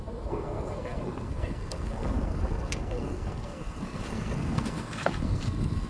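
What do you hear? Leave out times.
Wind rumbling on the microphone over open water, with a few short sharp clicks and splashes as a hooked lake trout thrashes at the surface beside the boat.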